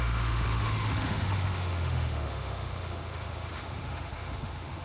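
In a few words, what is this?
SUV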